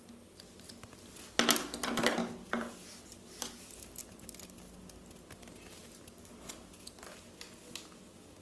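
Pliers and fingers working at the lead wires and sleeving of a cooler motor's copper stator winding: faint metal clicks and scraping, with a louder clatter of handling about one and a half seconds in.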